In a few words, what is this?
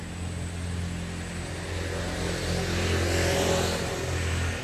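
vehicle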